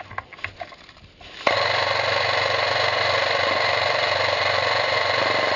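Airsoft M249 SAW electric gun with upgraded internals firing one long full-auto burst: a loud, steady, rapid mechanical buzz of the gearbox cycling, starting abruptly about one and a half seconds in.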